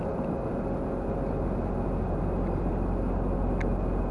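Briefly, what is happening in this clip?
Steady low machinery hum with a constant rumbling wash, holding one pitch throughout.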